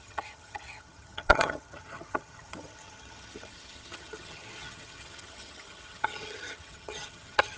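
Sliced tomatoes scraped off a wooden cutting board with a knife into a hot cauldron, sizzling in the fat. Scattered knocks of utensils on metal and wood, the sharpest about one and a half seconds in, with a run of scraping strokes near the end.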